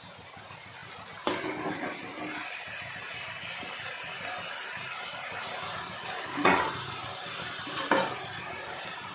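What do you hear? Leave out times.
A metal spatula stirring fenugreek leaves and boiled potatoes in a kadhai, with irregular scrapes and knocks against the pan over a steady sizzle of frying.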